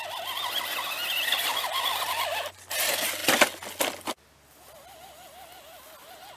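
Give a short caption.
Radio-controlled scale rock crawler driven in short bursts of throttle: its electric motor and geartrain whine while the tyres scrabble over rock.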